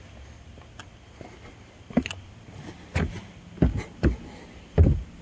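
Footsteps on wooden deck boards. After a quiet start they begin about two seconds in and come roughly once or twice a second.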